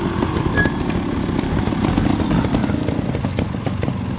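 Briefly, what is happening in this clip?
Trials motorcycle engine running at low revs.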